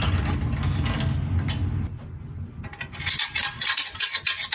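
Metal toy tow truck rolling across a wooden bench with a low rumble. It is followed by its winch clicking rapidly, about six clicks a second for two seconds, as it winds the hook chain up to lift the front of an old toy truck.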